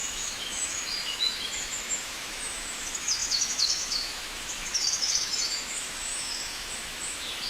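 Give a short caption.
Small birds chirping and twittering: many short, high calls overlapping throughout, faint over a low background hiss.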